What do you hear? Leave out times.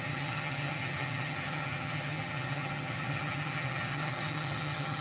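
Diesel engines of International Harvester 4366 and 4166 four-wheel-drive tractors running steadily under load while pulling chisel plows, a deep, even drone.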